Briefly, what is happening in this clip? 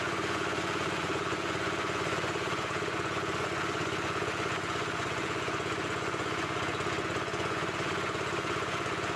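Log sawmill machine running with a steady, many-pitched drone.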